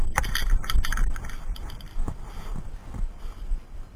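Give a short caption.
Aerosol can of gray spray primer shaken, its mixing ball rattling inside in two bouts.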